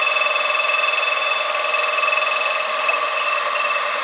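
A carbide tool turning a welded-up stainless steel impeller seal ring on a lathe, the cut singing with a steady high-pitched ringing made of several tones at once. The ringing stops just before the end.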